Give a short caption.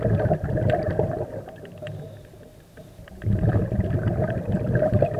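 Scuba diver's exhaled breath bubbling out of the regulator, heard underwater.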